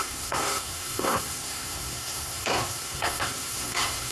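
A kitchen utensil knocks and scrapes against cookware about six times at uneven intervals, the loudest about two and a half seconds in, as diced onion goes into ground beef cooking in a pan.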